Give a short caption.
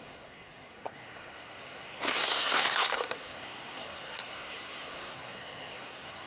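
Small plastic bottles of liquid being crushed under a car tyre.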